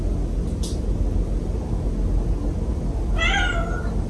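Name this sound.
cat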